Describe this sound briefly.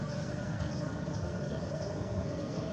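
Airbus A321-200 jet engines running at taxi power as the airliner rolls slowly along the taxiway: a steady low rumble with a steady whining tone over it.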